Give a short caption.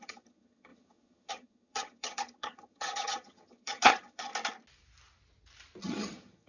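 Pine boards and blocks handled on a wooden workbench: a run of irregular sharp wooden knocks and clicks.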